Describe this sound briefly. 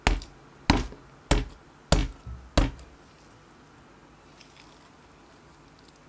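Bottom of a mug pounding lipsticks pressed into slime on a tabletop.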